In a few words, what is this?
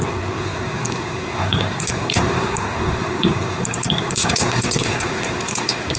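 computer mouse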